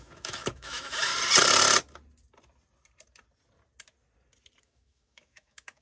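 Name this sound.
impact driver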